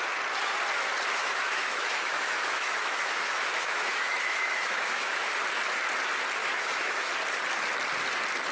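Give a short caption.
Large audience applauding steadily and at length, a dense, even clapping sustained for the whole stretch.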